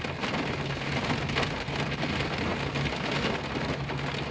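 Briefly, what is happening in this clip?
Rain falling on a car windshield, heard from inside the car: a steady patter of many small drops striking the glass.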